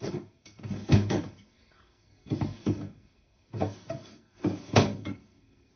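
Dresser drawers being handled: a series of knocks, thuds and sliding scrapes in about five quick clusters, the last near five seconds in.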